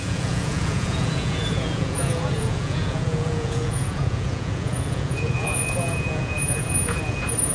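Steady rumble of mixed motorbike and car traffic crossing a steel pontoon bridge.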